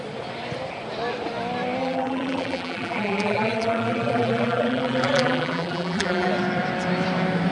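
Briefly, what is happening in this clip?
Audi Quattro rally car's turbocharged five-cylinder engine revving and changing up and down through the gears as it approaches, growing steadily louder.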